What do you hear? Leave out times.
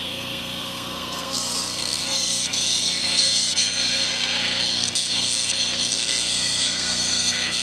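Handheld angle grinder running and grinding into steel, cutting a V-groove into a cracked implement frame to prepare it for welding.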